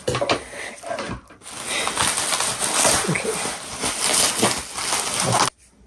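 Plastic bubble wrap crinkling and rustling with scattered crackles as it is cut open with scissors and pulled apart by hand. The sound stops abruptly about five and a half seconds in.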